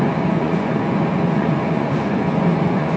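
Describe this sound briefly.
Scania K230UB bus's rear-mounted diesel engine idling steadily while the bus waits in traffic, heard from inside the passenger cabin as a constant low hum.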